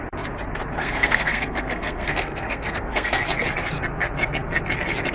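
A spoon scraping and stirring thick mango pulp through a metal mesh sieve to strain it, in a run of quick, irregular scrapes.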